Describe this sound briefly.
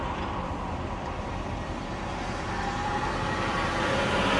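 Heavy trucks' diesel engines swelling and fading as they pull through the toll booths, over the steady running of nearby vehicles, with a few short sharp sounds in between.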